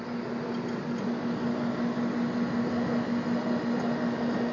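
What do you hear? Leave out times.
Mid-1980s Carrier window air conditioner running: a steady hum under a rush of air from the vent blowing onto the microphone.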